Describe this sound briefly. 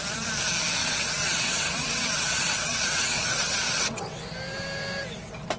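Rotary tool with a cut-off disc grinding through the metal jaw of a pliers multitool: a loud, steady hiss of disc on metal, with the motor's whine wavering under load.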